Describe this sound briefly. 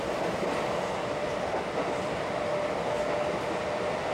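Running sound of a Kintetsu 1230 series electric train (Hitachi GTO-VVVF drive), heard from inside the passenger car: steady rolling noise with a steady whine.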